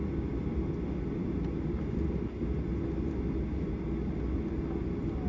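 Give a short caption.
Cabin noise of a Boeing 737-800 taxiing, its two CFM56-7B26 turbofans at low taxi power: a steady low rumble heard from inside the cabin.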